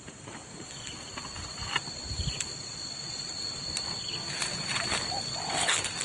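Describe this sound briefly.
Steady high-pitched insect drone in the background.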